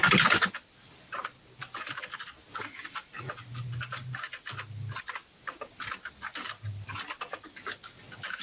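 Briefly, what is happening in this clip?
Computer keyboard typing: faint, quick, irregular keystrokes.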